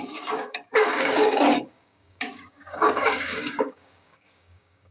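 Metal ladle stirring and scraping thick rice porridge in an aluminium pot. It makes two long scraping strokes, each starting with a sharp knock.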